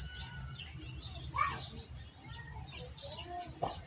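Outdoor ambience: a steady high-pitched insect drone, like crickets, with a few faint bird chirps scattered through it.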